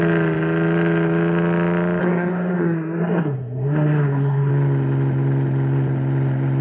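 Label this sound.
car engine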